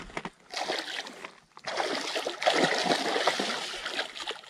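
Hooked muskie thrashing in shallow water at the shore, splashing irregularly. There is a short spell of splashing, then a longer, louder one from about two seconds in.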